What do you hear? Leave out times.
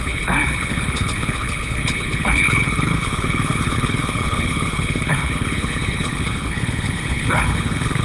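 Dirt bike engine idling steadily, with a few brief clicks over it.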